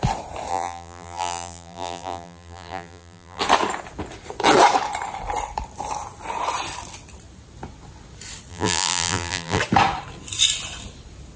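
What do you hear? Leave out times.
Small plastic containers handled and opened by hand.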